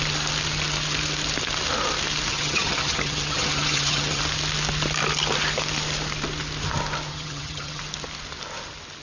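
Mountain bike ride on a forest trail heard from the bike-mounted camera: a steady rushing of tyres and air with scattered sharp clicks and rattles over a steady low hum, fading out over the last couple of seconds.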